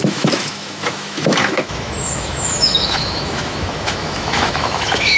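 A few short knocks and clicks, the loudest a thump about one and a half seconds in. Then a steady outdoor hum with small birds chirping in short high calls, twice.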